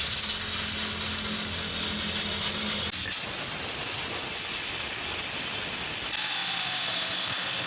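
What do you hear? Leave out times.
Pressure cooker venting steam through its lifted weight valve.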